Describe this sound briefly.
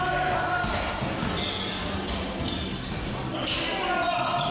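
A basketball bouncing on a wooden gym floor during play: irregular sharp knocks echoing in a large hall, with players' voices among them.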